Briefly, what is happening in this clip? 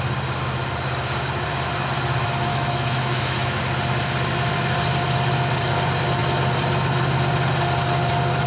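Loaded coal hopper cars rolling past with steady wheel-and-rail noise, under a steady diesel locomotive drone.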